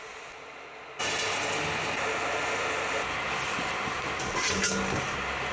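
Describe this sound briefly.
Home cooking sounds: a small saucepan of sauce boiling on an induction cooktop over a low hum. Later, metal cookware clinking and rattling in quick clicks.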